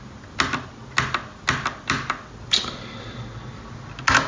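Single key presses on a Bluetooth keyboard: five short clacks about half a second apart, then a louder one after a pause of about a second and a half.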